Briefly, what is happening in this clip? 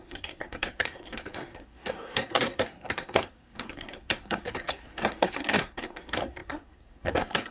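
Small plastic makeup tubes and containers clicking and clattering against one another and a plastic drawer basket as they are picked up and set in by hand, in irregular clicks with a few short busy flurries.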